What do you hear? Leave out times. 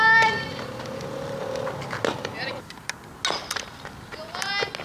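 Softball infield practice: sharp knocks of softballs being hit and smacking into leather gloves, repeated at irregular intervals.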